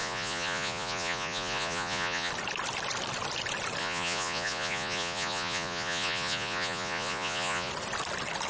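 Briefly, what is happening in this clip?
Steady, even rushing noise with small crackles scattered through it, water-like in kind.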